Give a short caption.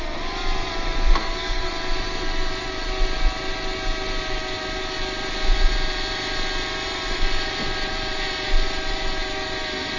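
DJI Mavic Mini quadcopter drone hovering, its propellers giving a steady high whine of several tones at once.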